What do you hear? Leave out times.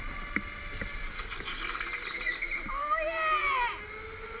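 Indoor electric go-kart motor whining. Its pitch rises steadily as the kart accelerates along each straight and drops sharply when it slows for the corners, repeating several times.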